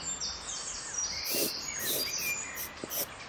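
Charcoal pencil sketching on card: a row of short, scratchy strokes, about two a second, with a few faint, high chirping tones in the middle stretch.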